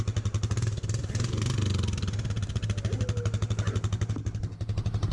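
ATV engine idling with an even, rapid pulse.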